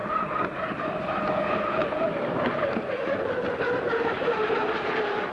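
Unlimited hydroplane racing boat running flat out, a steady high engine whine whose pitch falls gradually in the second half as the boat passes and draws away.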